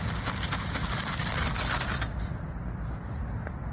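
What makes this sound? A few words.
undergrowth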